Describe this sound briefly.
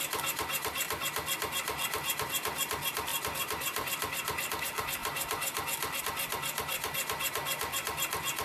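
YHM CF-310 CNC spring coiling machine running in production, forming compression springs from 0.6 mm wire.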